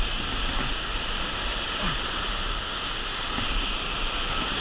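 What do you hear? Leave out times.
Ocean surf surging and breaking against rocks, a steady wash of noise, with wind rumbling on the microphone.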